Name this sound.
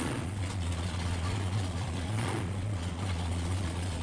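car engine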